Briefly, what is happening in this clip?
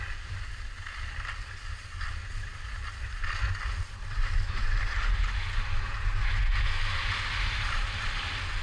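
Wind rumbling on the microphone during a downhill run on a groomed ski piste, with the hiss of sliding over packed snow.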